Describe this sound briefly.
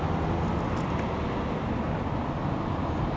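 Steady low rumble of vehicle and road noise, even throughout.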